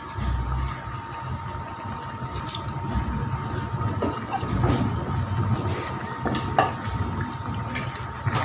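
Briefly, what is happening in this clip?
Beef stock bubbling at the boil in a pan, with a few light scrapes.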